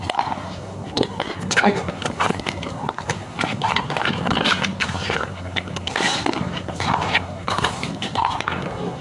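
Pickleball rally: sharp pocks of composite paddles hitting a hollow plastic pickleball and the ball bouncing on the hard court, a string of separate clicks about once or twice a second. Shoes scuff and step on the court between the hits.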